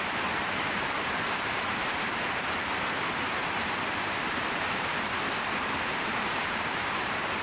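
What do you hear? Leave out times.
Water of a shallow forest stream pouring over a low, wide cascade, a steady, even rush.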